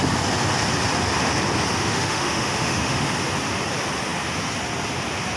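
Sea surf breaking and washing over shoreline rocks: a steady rush of waves, a little louder at the start as a wave breaks and then easing slightly.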